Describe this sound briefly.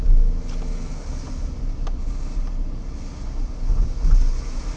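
A car driving slowly, heard from inside the cabin: the engine runs under a steady low road rumble.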